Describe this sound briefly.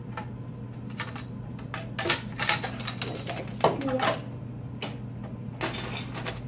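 Hard plastic parts of a two-tier lazy Susan turntable clicking and knocking as they are handled and pushed together, a string of short irregular clicks over a steady low hum.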